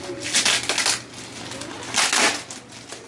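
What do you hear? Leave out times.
Plastic courier mailer bag being torn open and rustled by hand, in two loud bursts.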